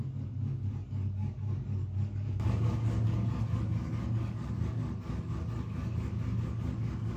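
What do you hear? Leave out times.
Car engine idling steadily.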